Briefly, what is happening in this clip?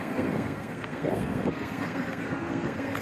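Norfolk Southern intermodal freight train's container cars rolling past close by: a steady, loud rumble of wheels on the rails with a low steady hum and scattered faint clicks.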